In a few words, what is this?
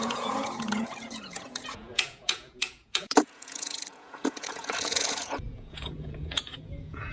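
hand tools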